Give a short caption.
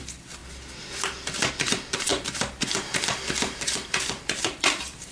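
Deck of tarot cards shuffled by hand.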